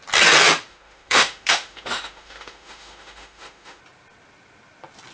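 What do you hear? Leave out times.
Cardboard shipping box and its foam liner panels being handled and fitted: a run of irregular scrapes, rustles and knocks.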